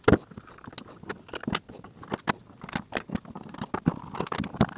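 Small precision screwdriver turning tiny screws out of a plastic gel blaster shell: faint, irregular clicks and ticks, with a sharper knock about a third of a second in.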